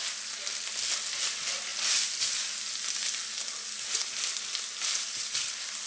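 Ground beef and tomato sauce sizzling in a nonstick skillet while a wooden spoon stirs through it, its repeated scraping strokes over a steady frying hiss.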